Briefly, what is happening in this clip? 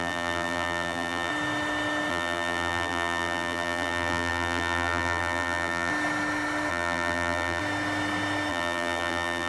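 CNC router's electric spindle running at a steady whine while its bit engraves lines into a wooden board, with the hiss of the cut mixed in. A low hum swells and fades a few times as the machine moves.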